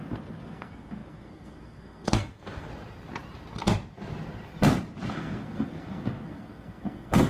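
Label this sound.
fireworks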